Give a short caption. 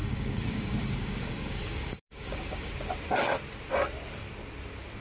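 Steady hiss broken by a brief dead gap.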